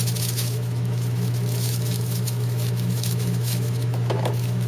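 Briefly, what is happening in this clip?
Loud, steady low hum of commercial kitchen equipment.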